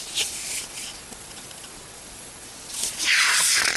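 Handling of a paper instruction sheet: mostly quiet at first with a faint click, then about three seconds in a loud rustle of paper as the sheet is moved.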